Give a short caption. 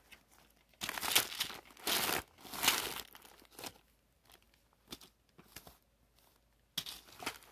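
Plastic and cellophane candy wrappers crinkling as the wrapped sweets are handled, in three bouts of rustling.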